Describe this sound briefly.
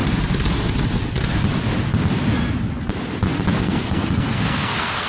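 Aerial fireworks display: dense crackling and popping of bursting shells in waves.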